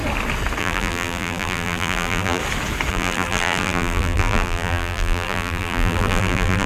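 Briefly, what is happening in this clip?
Mountain bike descending a dirt trail: tyres rolling over rough ground with a continuous clatter of small clicks and rattles from the bike, under heavy wind rumble on the microphone.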